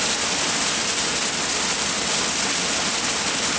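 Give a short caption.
A steady, high hiss with almost no low end.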